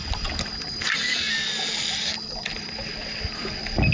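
A baitcasting reel's spool whirring for about a second as line pays out on a cast, ending in a sharp click. A steady high whine runs underneath, and there are low handling thumps near the end.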